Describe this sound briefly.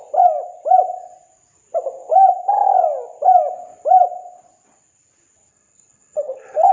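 Spotted dove cooing.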